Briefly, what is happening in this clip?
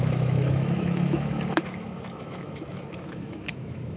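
Motor vehicles passing on the road, their engine noise swelling and fading.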